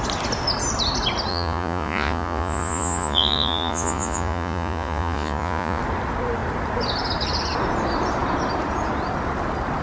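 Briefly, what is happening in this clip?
Garden birds chirping and trilling in short, scattered calls over a steady low outdoor background noise.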